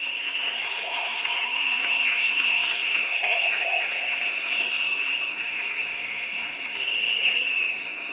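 Rally crowd blowing many shrill whistles at once, with a patter of rapid clicks beneath. It swells up, peaks, rises again briefly and fades away: a noisy show of agreement with the speaker.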